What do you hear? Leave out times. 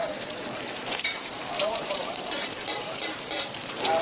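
Egg frying in hot oil on a large flat griddle.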